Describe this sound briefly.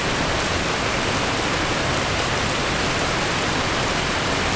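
Steady rain sound, an even unbroken hiss with no change in level, used as the masking track of a subliminal recording.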